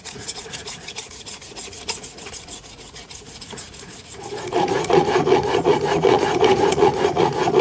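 Axminster Rider 102 apron plane blade being honed on its bevel on a sharpening stone: quick, even back-and-forth rubbing strokes, about five a second, getting louder about four and a half seconds in.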